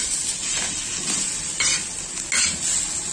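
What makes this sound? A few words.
spatula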